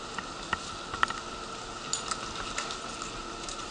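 Wheelchair rolling along a concrete station platform with the attendant's footsteps: light irregular clicks and taps, a few a second, over a faint steady whine.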